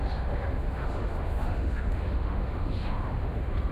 In the square outside the Taipei 101, Traffic Sound, Tourists
Binaural recordings
Zoom H4n+ Soundman OKM II